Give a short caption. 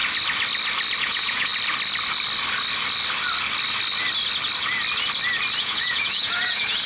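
Tropical forest ambience: a steady, pulsing insect trill.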